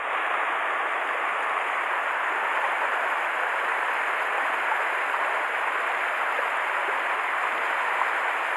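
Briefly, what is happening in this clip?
Mountain stream rushing over granite boulders and small riffles, a steady even water noise.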